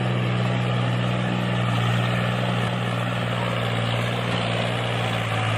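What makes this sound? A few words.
tractor engine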